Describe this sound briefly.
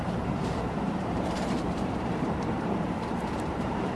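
Keisei 3000 series electric commuter train running, heard from inside a passenger car: a steady rumble of wheels on rail and running gear, with a few faint clicks.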